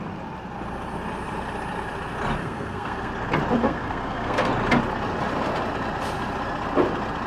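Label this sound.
semi truck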